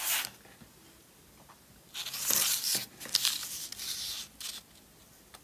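Sheet of origami paper being handled by hands: faint rustling and crinkling as it is folded, turned and smoothed flat. There is a brief rustle at the start and a longer stretch of rustling about two seconds in.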